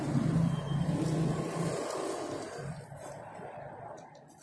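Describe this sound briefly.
A utility knife cutting into soft foam, with light scrapes and short clicks.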